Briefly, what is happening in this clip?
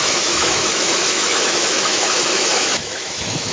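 Stream water running steadily.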